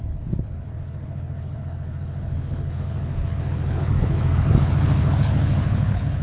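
Cruiser motorcycle's engine running as it rides past, a low pulsing rumble that grows steadily louder, peaks about five seconds in, then begins to fade as it moves away.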